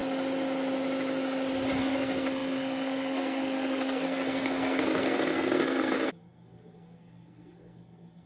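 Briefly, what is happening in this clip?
Mondial electric mixer running at a steady pitch, its beaters whipping cream to stiff peaks.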